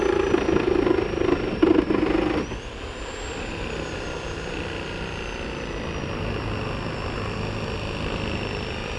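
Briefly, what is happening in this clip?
Corded Skil 7.5-amp reciprocating saw with a Milwaukee nail-embedded wood blade cutting through the nails that hold pallet boards to the stringer. Its motor whine rises and falls with the trigger.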